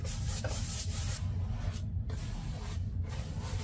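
Paintbrush stroking white paint over a cardboard pizza box: a soft brushing rub, broken by two short pauses between passes.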